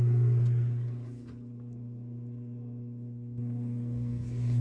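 Freshly rewired hot tub pump motor running with a steady electric hum. It drops in level for a couple of seconds in the middle and comes back up near the end. The technician suspects the pump is airlocked.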